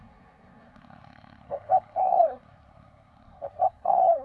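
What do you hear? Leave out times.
Spotted dove cooing in a steady series.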